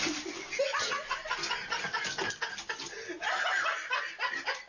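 A person laughing and chuckling in choppy bursts.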